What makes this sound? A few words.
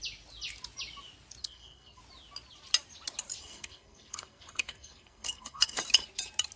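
chicks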